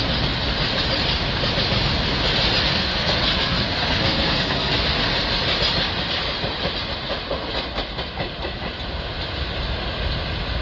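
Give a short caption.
A long rake of covered freight wagons rolling past on the adjacent track: a steady clatter and rumble of wheels on rail.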